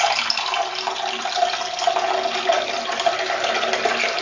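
Water pouring in a steady stream from a plastic jug into a glass bowl of thin green chutney, splashing into the liquid; the pour starts suddenly.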